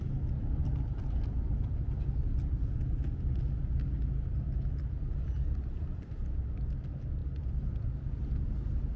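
Boat engine running steadily, a low constant rumble, with faint scattered ticks above it.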